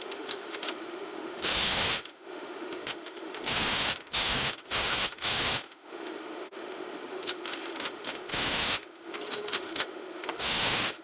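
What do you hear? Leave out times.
Brother KH710 knitting machine's carriage pushed back and forth across the needle bed, knitting rows.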